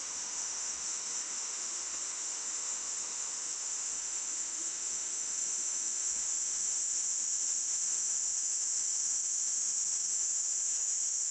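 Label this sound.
river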